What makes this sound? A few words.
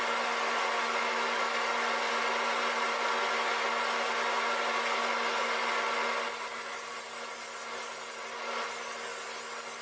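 table saw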